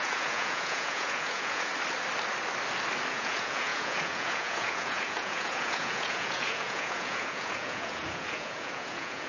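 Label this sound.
applause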